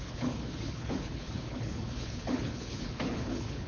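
Wet sanding by hand: an 800-grit sandpaper block rubbing over a car door's clear coat in a series of swishing back-and-forth strokes. The paper was not pre-soaked, so it grabs a little.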